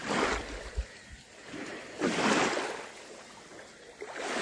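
Small waves washing up onto a pebbly shore: three swells of rushing water, about two seconds apart.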